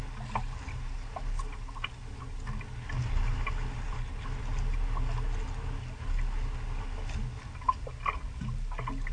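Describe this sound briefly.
Steady low rumble and water noise aboard a small wooden outrigger fishing boat on open sea, with a few light knocks and clicks scattered through.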